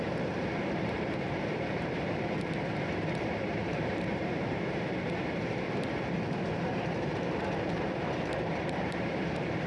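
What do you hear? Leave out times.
Steady running noise inside the upper-deck cabin of an E4 Series Max Shinkansen motor car as the train runs through a station at speed: an even rumble and rush with a few faint high clicks.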